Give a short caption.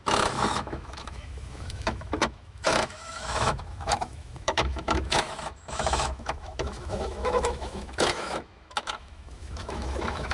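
Cordless power driver spinning in short runs as it backs screws out of plastic dash trim. Irregular plastic clicks and rattles come as the bezel is worked loose.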